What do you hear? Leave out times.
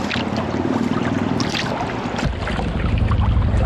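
Water splashing and lapping around a sea kayak as it is paddled.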